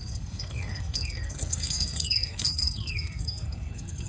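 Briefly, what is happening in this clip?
Cow grazing, tearing and chewing grass in short crunching clicks, over a low wind rumble.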